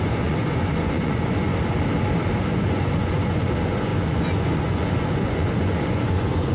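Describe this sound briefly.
Steady, loud jet airliner cabin noise: the engines and rushing airflow heard from inside the cabin during the climb after takeoff.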